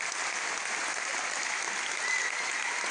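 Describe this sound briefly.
A large audience applauding steadily.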